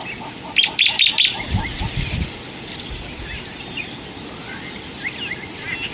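Wild birds calling: a loud run of about five quick, sharp call notes about half a second in, with scattered fainter chirps throughout.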